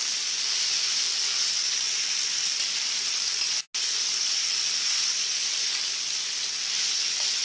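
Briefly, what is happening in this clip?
Chicken and vegetables sizzling steadily in a hot pan while freshly added cabbage and broccoli are stirred in, with a few faint clicks of the wooden spatula.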